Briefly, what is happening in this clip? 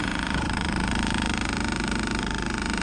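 Small DC motor running steadily as it spins a ring magnet above a copper coil.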